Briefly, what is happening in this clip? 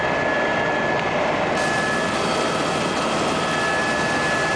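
Helicopter engine and rotor noise heard inside the cabin in flight.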